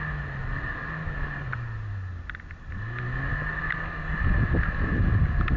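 Suzuki Samurai LWB engine revving up and down as the truck crawls over rocks, with scattered short clicks and knocks. About two thirds of the way through it gets louder and rougher.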